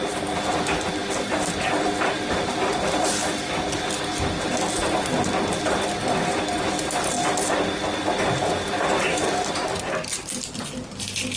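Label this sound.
leaves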